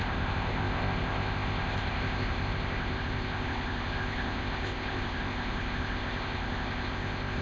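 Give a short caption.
Peterbilt 320 recycling truck's diesel engine idling steadily, with knocks and clatter of carts and recyclables at its rear-loader hopper.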